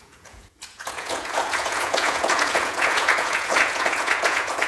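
Audience applause: many people clapping, starting about half a second in and building quickly to a steady, dense patter.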